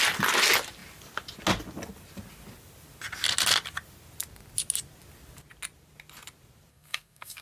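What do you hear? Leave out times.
Drill press running with its bit boring into a wooden chair leg.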